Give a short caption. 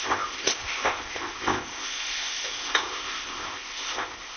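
Macaroni and instant noodles sizzling in a hot wok while a metal spatula stirs them, scraping and knocking against the pan again and again.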